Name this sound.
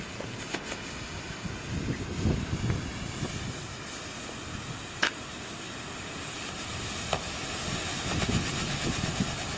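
smoke canister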